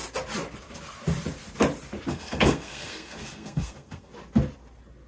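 Cardboard box being handled, its flaps pushed shut: about five dull thumps and knocks, the loudest near the middle and about four seconds in.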